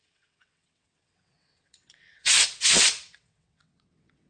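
Two short blasts of compressed air hissing from an air nozzle aimed at a fidget spinner, one right after the other, about two and a half seconds in.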